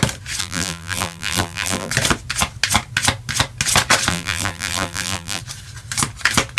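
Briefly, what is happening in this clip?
Tarot deck being shuffled by hand.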